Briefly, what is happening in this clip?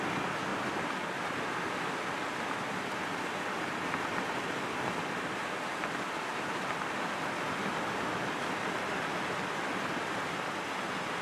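Steady rush of wind and tyre noise from a car driving at speed.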